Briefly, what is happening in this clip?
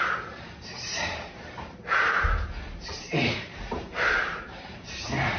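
A man breathing hard from the exertion of reverse lunges.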